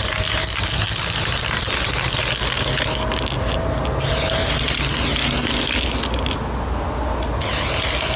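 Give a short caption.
Aerosol spray-paint can hissing in several long bursts as paint is laid on a wall, with short breaks between strokes.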